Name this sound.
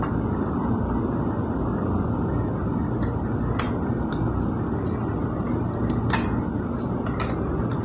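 toy garbage truck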